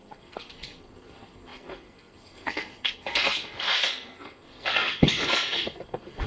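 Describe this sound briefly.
Metal tube-frame robot parts clattering and clinking as they are handled and set down: several bursts of rattling with a few sharp knocks.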